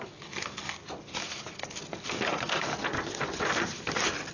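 Paper rustling and crinkling as a plastic credit card is worked loose from the folded paper letter it is mounted in, with irregular small crackles throughout.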